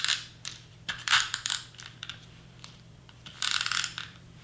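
Tombow tape glue runner drawn across cardstock three times, each stroke a short, rapidly clicking rasp of the runner's mechanism. The runner is sticking and not letting its tape out properly.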